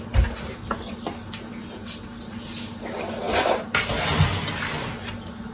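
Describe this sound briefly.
Kitchen handling sounds.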